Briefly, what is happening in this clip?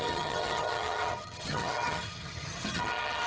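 CSX freight locomotive's air horn sounding the grade-crossing signal.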